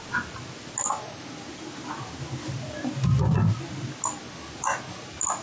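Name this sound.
computer mouse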